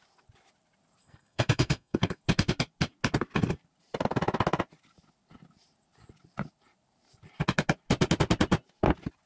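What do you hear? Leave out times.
Hammer driving nails into 1x4 wood boards, in several bursts of quick, sharp strikes with short pauses between.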